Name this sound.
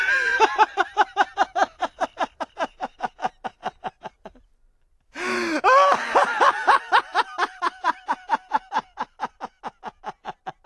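laughter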